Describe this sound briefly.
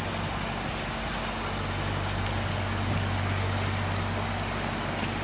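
Narrowboat's diesel engine running steadily at low revs as the boat motors slowly along, a constant low hum.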